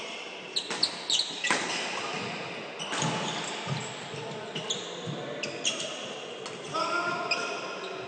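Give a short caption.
Doubles badminton rally in a hall: sharp cracks of rackets striking the shuttlecock and squeaks and stamps of court shoes on a wooden floor, echoing in the hall.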